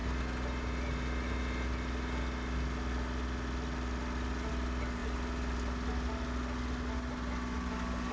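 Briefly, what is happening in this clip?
Farm tractor engines running steadily under load, pulling against a tree stump on a chain.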